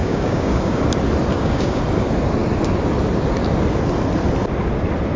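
Steady rush of flowing river water, with wind on the microphone and a few faint ticks.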